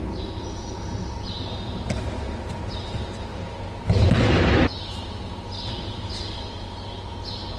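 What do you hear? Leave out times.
Aikido breakfalls.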